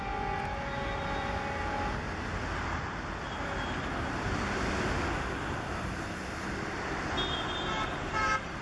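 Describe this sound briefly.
Passenger coaches of an express train rolling away on the track, a steady wheel-on-rail rumble slowly easing off.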